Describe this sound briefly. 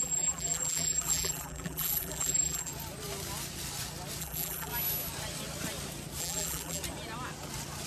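A vehicle's engine running with a low, steady hum, heard from inside the cab as it creeps along, under a murmur of voices from a roadside crowd.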